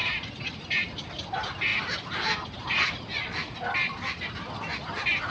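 Black-crowned night herons calling at their nests: short calls repeated about twice a second.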